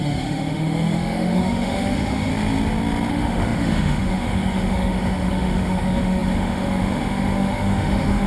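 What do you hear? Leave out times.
Motorcycle engine running under way, recorded through a fully enclosed GoPro case.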